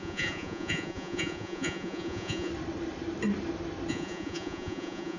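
Metal fork clinking lightly against a ceramic plate: about eight small, ringing taps at uneven intervals, over a faint steady low hum.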